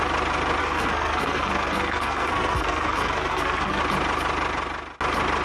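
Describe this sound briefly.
Tractor engine running steadily with a fast, even chugging beat.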